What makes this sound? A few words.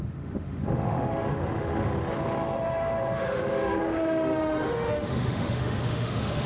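freight train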